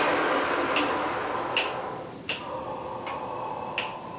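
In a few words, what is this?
breathing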